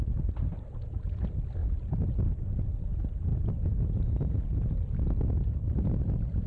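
Wind buffeting an action camera's microphone: a loud, constant low rumble with gusty flutter.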